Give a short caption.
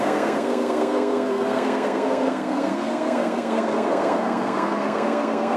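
A pack of BriSCA F1 stock cars' V8 engines racing, several engines running at once and rising and falling in pitch as the cars lift off and accelerate through the bends.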